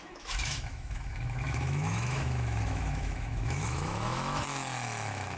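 A car engine revving, its pitch rising and falling several times.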